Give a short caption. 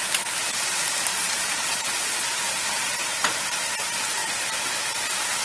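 Tomato-onion masala cooking in oil in a stovetop pan, sizzling quietly and steadily under a layer of freshly added raw mushroom pieces, with a few faint pops.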